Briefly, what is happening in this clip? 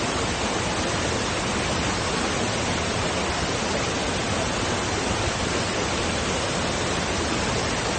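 Steady rush of falling water from Greeter Falls: an even hiss that does not change.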